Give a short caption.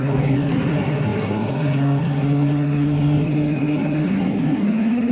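Cummins diesel engine of a re-engined MAN 18.240LF single-deck bus pulling hard, heard from inside the saloon. Its note climbs steadily and drops sharply at each upshift of the Voith four-speed automatic gearbox.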